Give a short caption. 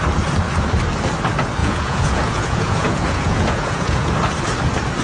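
Heavy hail pelting down in a storm: a dense, steady clatter of countless small impacts, with strong wind rumbling underneath.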